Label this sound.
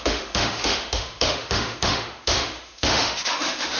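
windscreen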